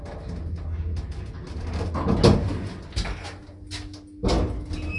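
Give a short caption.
Elszyk passenger lift car travelling down with a steady low hum.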